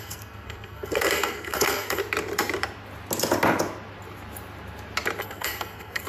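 Irregular plastic clicks and rattles as AA batteries are pried out of the spring contacts of an Omron HEM-7020 blood pressure monitor's battery compartment. Near the end comes a further run of clicks as the plastic battery cover is snapped back on.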